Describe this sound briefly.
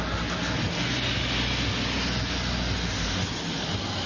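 A passing motor vehicle on a wet street: a steady low engine rumble with tyre hiss.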